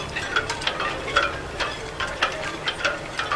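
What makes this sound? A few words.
chimes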